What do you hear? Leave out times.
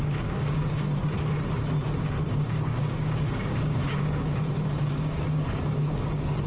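Cockerill-built 1890 steam tram locomotive running along the tramway, heard from its cab.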